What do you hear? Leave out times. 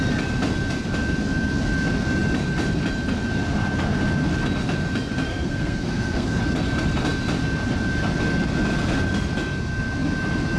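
Freight train's coal cars rolling past: a steady rumble of steel wheels on rail with rapid clicking over the rail joints. A thin, steady high tone sounds throughout.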